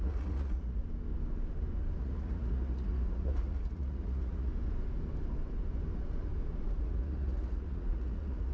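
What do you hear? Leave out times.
Steady low road rumble and engine hum of a car cruising at speed, heard from inside the cabin. A few light knocks come through as the tyres cross the elevated expressway's expansion joints, which are still open and gapped.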